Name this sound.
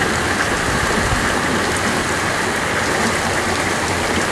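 rain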